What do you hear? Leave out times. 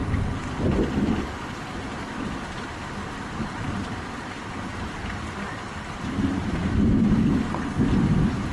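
Heavy rain falling steadily.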